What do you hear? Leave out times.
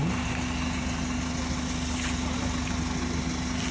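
A steady low hum of an idling vehicle engine.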